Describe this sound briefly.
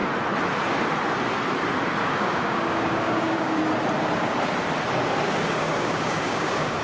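Steady freeway traffic noise: a continuous, even rush of cars and trucks passing at speed.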